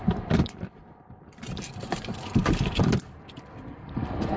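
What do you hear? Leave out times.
Plastic pet carrier being handled and moved, its wire door rattling, with a run of clicks, knocks and clattering thumps in uneven bursts.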